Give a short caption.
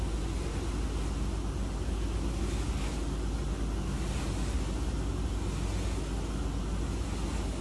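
Steady wind rumble on the microphone over a continuous low engine drone and the rush of water churned up by a launch running alongside a moving ship.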